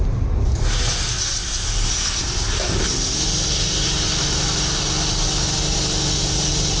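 Handheld laser cutting head cutting 1 mm stainless steel sheet, with a loud steady hiss of the gas jet and spark spray that starts about half a second in. A steady low hum joins about two and a half seconds in.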